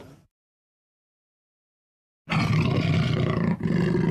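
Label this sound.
tiger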